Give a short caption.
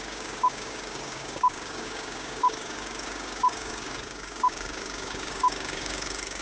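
Old film-projector countdown-leader effect.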